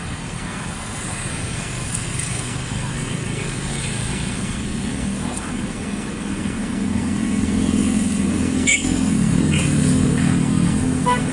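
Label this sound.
bus engine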